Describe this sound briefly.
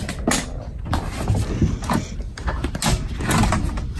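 Scattered clunks, clicks and rustles as a bass boat's bow-mounted trolling motor is handled and stowed, with flip-flop footsteps on the carpeted deck.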